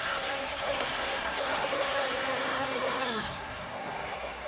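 Radio-controlled model hydrofoil boat's motor running steadily at high speed over a hiss of spray. Its pitch falls away about three and a half seconds in as the boat slows.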